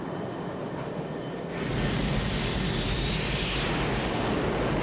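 Twin jet engines of an A-6 Intruder running at high power on a carrier deck, ready for catapult launch. The roar grows louder about two seconds in, with a thin high whine over it.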